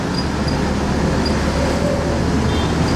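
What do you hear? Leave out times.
Scania R580 truck's V8 diesel engine running at low speed with a steady low hum, under the hiss of rain and wet road, heard from the cab.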